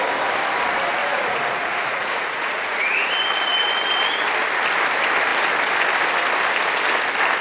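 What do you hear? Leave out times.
Audience applauding steadily, with a few high whistles and some cheering voices among the clapping.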